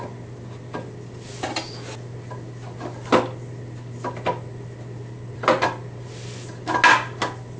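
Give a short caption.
Plastic-cased nickel-metal hydride modules of a 2nd-gen Toyota Prius hybrid battery knocking and clacking as they are pushed into line on the pack tray, in scattered single knocks and short clusters.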